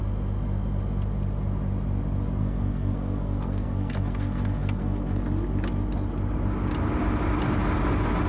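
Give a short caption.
Stiebel Eltron ACPS 14 heat pump air conditioner running after a defrost cycle and starting its heating mode: a steady low hum with a few light ticks.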